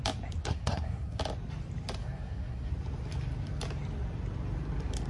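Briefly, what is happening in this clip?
Two dogs eating from metal bowls.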